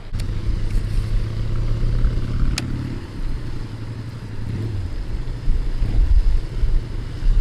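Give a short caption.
Wind buffeting the microphone: a gusty low rumble that swells and drops, with a few sharp clicks.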